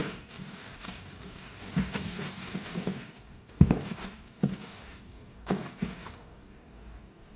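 Unboxing handling noise: a plastic mailer bag rustling as the sandals and a paper leaflet are moved about, with a few sharp taps in between.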